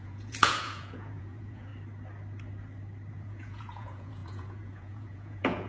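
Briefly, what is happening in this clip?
Ring-pull of an aluminium can of L&P (Lemon & Paeroa) soft drink being opened.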